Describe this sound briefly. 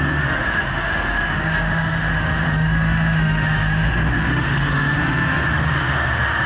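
Heavy-duty diesel tow trucks (wreckers) rolling past slowly one after another, their engines running at low speed.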